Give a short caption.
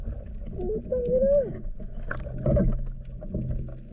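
Muffled underwater sound of a freediver moving through the sea: water rushing and bubbles.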